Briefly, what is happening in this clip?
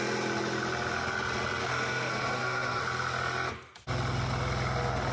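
Cordless jigsaw cutting through plywood, running in three stretches with two brief pauses.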